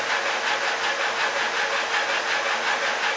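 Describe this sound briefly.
Laser engraver running a raster engraving job on a tumbler: a steady machine whir with a held hum and a fast, even pulsing as the head sweeps back and forth.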